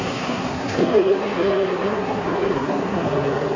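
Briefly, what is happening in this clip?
H&H Roberts Topwell TW-50 CNC vertical machining center running a program.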